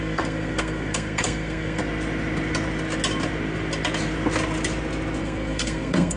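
Slotted metal spatula clicking and scraping against a metal air fryer oven tray as cornbread bean patties are lifted and checked, a dozen or so light clicks over a steady hum. Near the end comes one louder metal clunk with a low ring as the tray goes back into the oven.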